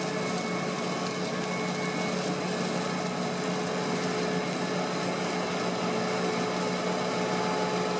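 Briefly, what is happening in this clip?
Ploeger AR-4BX self-propelled four-row potato harvester at work, its engine and conveyors running as a steady machine drone with whining tones through it.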